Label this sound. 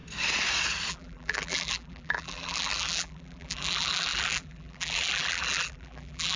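trowel on gravel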